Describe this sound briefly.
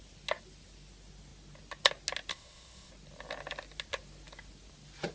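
SMC ceiling fan's rotary wall speed regulator being turned by hand, its knob clicking through the speed steps: a few single clicks.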